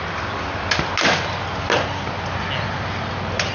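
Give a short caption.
Rattan swords striking shields and armour in armoured combat sparring: sharp cracks.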